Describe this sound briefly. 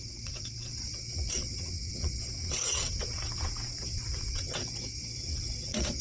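Scattered metallic clicks and clinks of a ratchet and socket on a tractor wheel's lug nuts.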